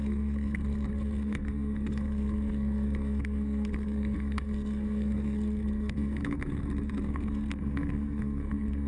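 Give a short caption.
A 2001 North River Sportster jet boat under way, its 240 Sport Jet drive running at a steady drone over the rush of water along the hull.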